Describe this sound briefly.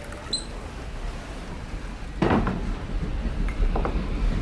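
Glassware and small objects handled on a table.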